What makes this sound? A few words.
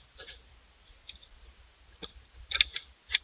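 cables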